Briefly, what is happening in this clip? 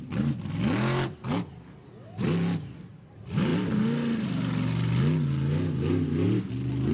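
Mega truck engines revving hard again and again.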